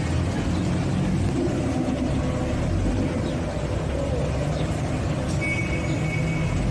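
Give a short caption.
Steady road-traffic rumble, with the engines of passing vehicles rising and falling now and then.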